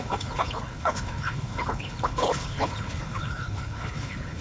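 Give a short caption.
A flock of chickens clucking and calling while they feed.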